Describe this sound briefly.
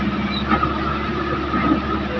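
Off-road jeep's engine running steadily at low revs as the vehicle crawls through mud, with a few sharp knocks.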